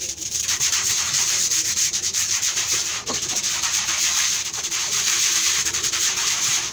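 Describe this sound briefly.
Brush scrubbing a wet concrete floor.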